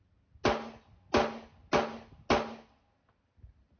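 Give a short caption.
A CZ 75B compact 9mm pistol firing.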